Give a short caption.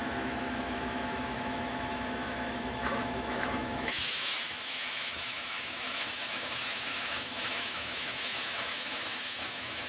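Steady machine hum with fixed tones.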